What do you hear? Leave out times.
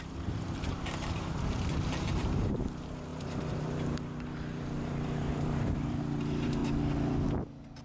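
Bicycle ridden along a paved path, with wind buffeting the microphone and the bike's squeaky frame and parts clicking and rattling irregularly.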